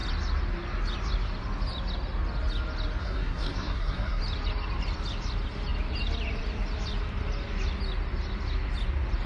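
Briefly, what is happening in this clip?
Many small birds chirping in a dawn chorus, with short quick chirps crowding over one another.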